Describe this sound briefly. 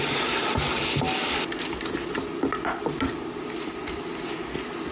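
Mutton pieces and onions sizzling in oil in a stainless-steel pot as a wooden spatula stirs them, knocking and scraping against the pot wall again and again.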